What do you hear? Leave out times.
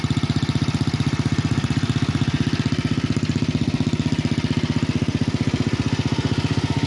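Engine of a 1967 Sears Custom 6 garden tractor running steadily, with the tractor standing still.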